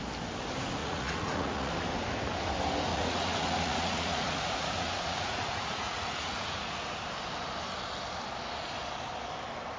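Traffic noise from a vehicle passing on the wet street: a tyre hiss that swells to a peak about three seconds in, then fades slowly.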